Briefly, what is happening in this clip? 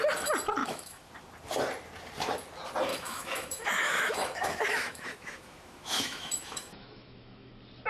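Boxer dog whining and yipping in a string of short, uneven bursts, excited as it pounces at a laser-pointer dot.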